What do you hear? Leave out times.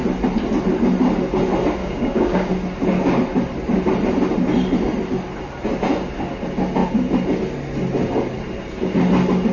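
Passenger train running along the track, heard from its last carriage: a steady rumble of wheels on rail.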